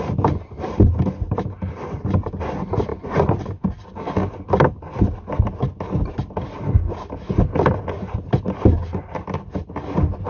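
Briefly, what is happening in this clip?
Hand unscrewing the nut of a hot-water supply line from a faucet tailpiece, with irregular scraping and knocking against the fitting and the cabinet.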